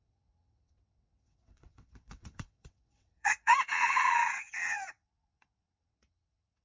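Red junglefowl rooster crowing once: a short, loud crow of under two seconds, starting with a brief opening note. A quick run of sharp claps comes about a second before it.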